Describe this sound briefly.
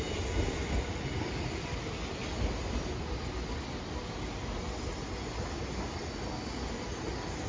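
Hiroden (Hiroshima Electric Railway) streetcars running on street tracks amid city road traffic.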